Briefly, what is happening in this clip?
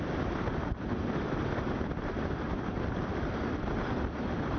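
Motorcycle riding at a steady cruising speed: a continuous rush of wind and road noise over engine rumble, with a Screaming Eagle-equipped Harley-Davidson running just ahead.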